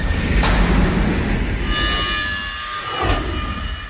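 Dramatic soundtrack effects: a deep, steady rumble with a hit about half a second in and another near the end, and a bright metallic shimmer joining about two seconds in.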